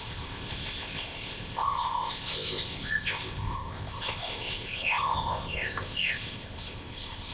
Birds chirping in The North
Birds chirping in the afternoon on the Northside of Moris.
Africa, Birds, Field-recording, Nature